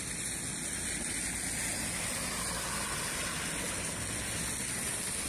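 Steady rain and traffic on a wet street: cars and motorcycles passing with their engines running, under an even wash of rain and wet-tyre noise.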